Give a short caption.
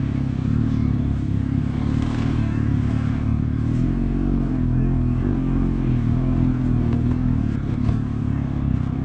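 Suzuki GSX-S1000's inline-four engine running under way.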